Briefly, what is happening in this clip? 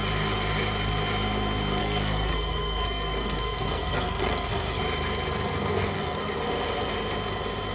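Harbor Freight mini mill, converted to CNC with a 500-watt motor and belt drive, running a small end mill through aluminum: a steady whine from the spindle and motor over the noise of the cut.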